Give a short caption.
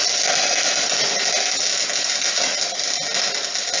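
Electric arc welding on aluminium: two brief arc strikes.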